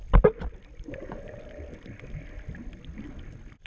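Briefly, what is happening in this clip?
Muffled underwater sound picked up by a submerged camera: a steady low rumble of moving water, with scattered knocks.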